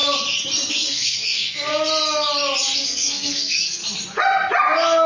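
A dog barking in drawn-out calls, three of them about two seconds apart, over a steady high-pitched background hiss.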